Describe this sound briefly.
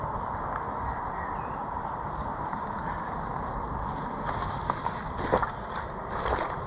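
Footsteps on loose, steep forest ground, with dry leaves and twigs crackling underfoot, in irregular steps.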